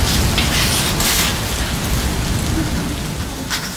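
Pages of a hardcover picture book being turned, with a few brief paper rustles, over a steady hiss that slowly fades.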